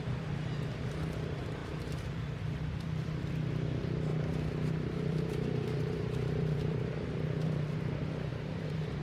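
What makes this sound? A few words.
engine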